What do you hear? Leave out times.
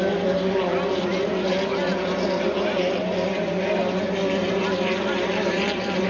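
Racing hydroplanes from a 2.5-litre inboard class running flat out on the course, heard as a steady engine drone that holds even throughout, with indistinct voices over it.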